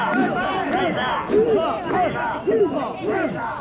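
Mikoshi bearers chanting together in rhythm as they carry a portable shrine, many voices shouting in unison about twice a second.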